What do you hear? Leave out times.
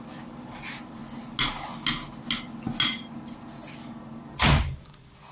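A metal spoon clinking and scraping against a plate of rice.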